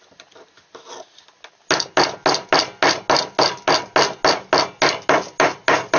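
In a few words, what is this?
chisel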